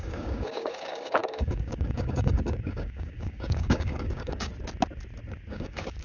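A small wrench working the U-joint strap bolts on a driveshaft's rear pinion yoke: a run of faint, irregular metallic clicks and scrapes, more of them in the second half.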